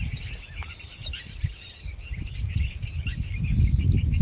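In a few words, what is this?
bird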